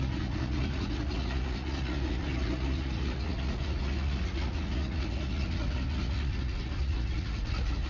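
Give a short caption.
Dodge Ram pickup's V8 with an aggressive aftermarket cam idling steadily through its exhaust, a loud, deep rumble that the owner says shakes the whole truck.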